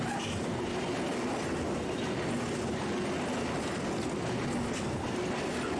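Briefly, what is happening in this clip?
Fully loaded intermodal freight wagons carrying semi-trailers rolling past close by: a loud, steady rumble and rattle of steel wheels on the rails.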